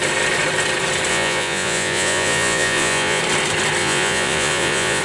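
New ALLFA CG 9.8 hp outboard motor running steadily at idle in a test tank of water, on its first start after unpacking.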